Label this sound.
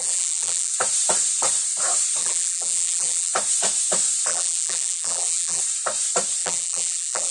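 frying pan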